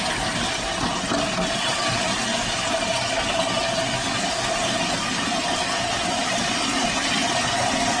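Water running through the float-operated inlet valve into the concealed in-wall cistern of a Cersanit wall-hung toilet as it refills, a steady hiss with a steady tone in it; a few light clicks about a second in. The inlet valve has just been cleared of dirt that had jammed it, and the tank is filling normally.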